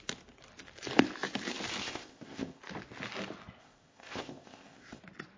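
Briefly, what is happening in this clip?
Plastic shrink wrap being peeled and pulled off a laptop box, crinkling and tearing in quick crackles.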